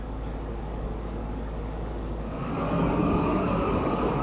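A steady low hum, then, about two and a half seconds in, the even rushing of a gas heating torch flame as it starts up to preheat the excavator boom's steel before welding.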